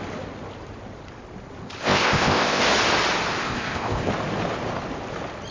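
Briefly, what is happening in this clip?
Ocean waves washing in.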